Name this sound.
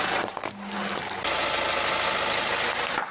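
plastic crushing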